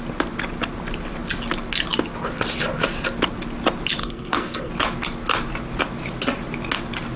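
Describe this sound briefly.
Close-miked chewing and biting of spoonfuls of ppogeuli, crushed Shin Ramyun boiled in a pot.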